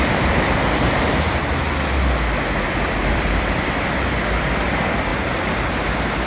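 Fast-running river churning through stone bridge arches and over a step into white water: a steady rushing noise with a low rumble beneath it.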